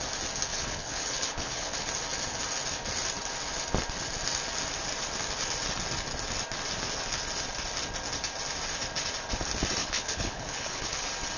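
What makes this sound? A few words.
welding arc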